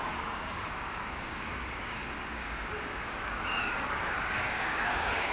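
Street traffic noise from a wide road, with a vehicle's tyres hissing on the wet surface and swelling as it passes, loudest near the end. A few short high chirps come a little after the middle.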